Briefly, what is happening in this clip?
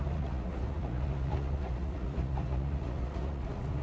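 Front-loading washing machine running: water sloshing as the drum tumbles, over a low motor hum that breaks off now and then.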